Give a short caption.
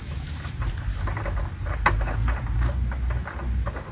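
Goats biting and crunching whole raw carrots.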